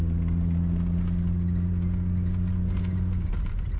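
Old Ford Ranchero pickup's engine running at a steady pitch, with light rattling over gravel; the steady note drops away near the end.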